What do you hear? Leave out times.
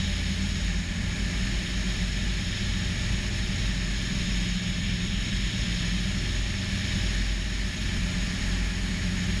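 Balerit ultralight's pusher engine and propeller running steadily in flight, heard close up from a camera mounted under the wing.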